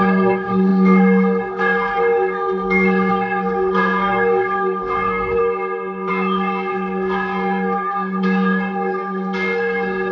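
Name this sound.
church bell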